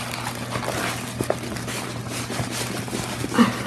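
Soft rustling and crinkling of a rolled diamond painting canvas, with its shiny plastic covering, being handled and lifted off a table, with faint scattered clicks. One brief louder sound comes about three and a half seconds in.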